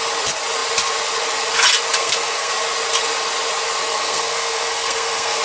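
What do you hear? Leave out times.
Steady mechanical whir with a faint hum, marked by a few light clicks.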